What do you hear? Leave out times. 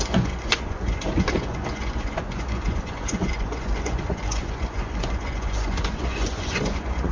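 Handling noise of wiring and plastic trim at a truck's A-pillar: scattered small clicks, ticks and rustles as the wire is pushed and tucked into place.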